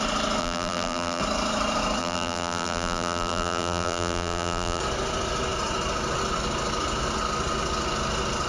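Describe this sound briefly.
Dental suction unit running with a steady motor hum.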